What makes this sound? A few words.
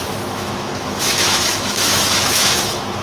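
drill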